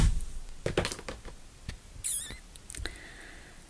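Handling of stamping supplies on a craft desk: a sharp click just after the start, a few light taps about a second in, and a brief wavering high squeak about two seconds in.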